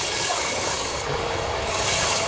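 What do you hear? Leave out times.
Horizontal band sawmill running, its thin blade cutting through a large hardwood log: a steady hiss with a faint whine.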